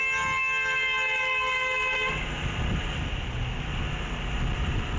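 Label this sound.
car horn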